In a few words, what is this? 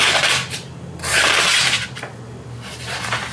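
knife cutting paper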